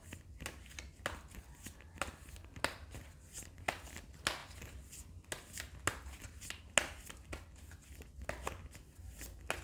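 Tarot cards being handled and shuffled: a string of irregular light clicks and flicks, with one sharper snap about six and a half seconds in.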